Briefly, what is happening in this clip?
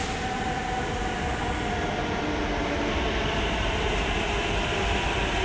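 Metro train with electric traction, its whine slowly falling in pitch over a steady rumble as the train slows.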